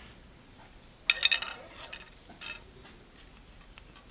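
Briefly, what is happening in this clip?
Hard plastic clicking and clattering as the opened shell of a small USB charger is handled.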